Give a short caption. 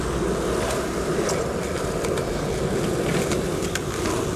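Skateboard wheels rolling over concrete with a steady rumble, broken several times by sharp clacks of the board hitting the ground.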